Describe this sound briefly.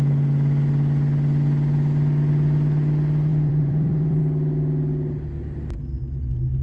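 Engine of a 1998 Mustang GT, a 4.6-litre V8 fitted with a Comp Cams XE270AH camshaft and running without a tune, heard from inside the cabin on the move. It holds a steady cruising drone.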